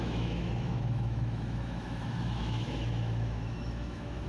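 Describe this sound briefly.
CrossCountry Class 220 Voyager diesel multiple unit running alongside the platform, its underfloor diesel engines giving a steady low hum as the coaches pass.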